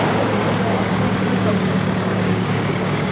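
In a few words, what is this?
minibus engine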